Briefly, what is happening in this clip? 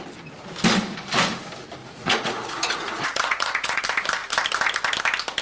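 A group of people clapping their hands as a performed piece.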